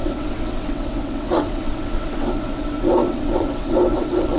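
Graphite pencil drawing on paper: a few short, light strokes with pauses between them, one sharper stroke about one and a half seconds in.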